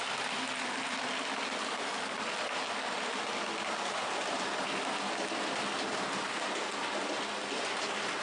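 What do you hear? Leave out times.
Model railway trains running on the layout.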